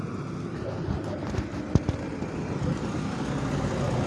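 Steady low street noise with short knocks from a phone handled while walking; one sharp knock about two seconds in is the loudest.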